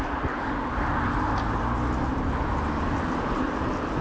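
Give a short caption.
City street traffic heard from a moving bicycle: cars driving on the road beside the bike lane, over a constant low rumble, the noise swelling now and then.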